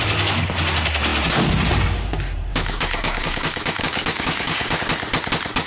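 Gunfire, with a loud blast about a second in. From about two and a half seconds in, a rifle fires in rapid succession, about six shots a second.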